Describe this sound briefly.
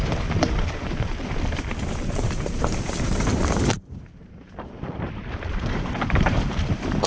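Wind buffeting the microphone on a fast mountain-bike descent, with tyres running over a dirt trail and frequent clicks and knocks from the bike over rough ground.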